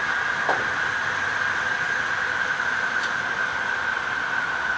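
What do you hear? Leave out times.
Machinery running with a steady high whine over a hiss, with no cutting.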